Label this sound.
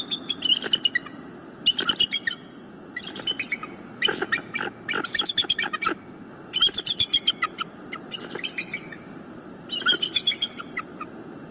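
bald eagle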